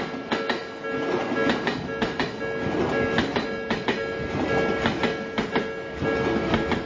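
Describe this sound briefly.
Odakyu 3000 series eight-car electric train passing, its wheels clattering over the rail joints.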